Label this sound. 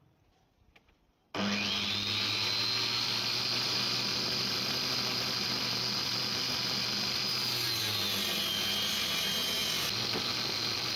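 angle grinder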